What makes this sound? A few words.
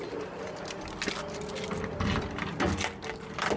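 keys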